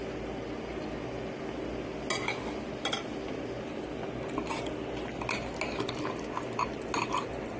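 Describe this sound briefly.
Metal serving spoon clinking against ceramic plates and a serving bowl as rice and mutton curry are dished out. There are about nine short clinks scattered irregularly.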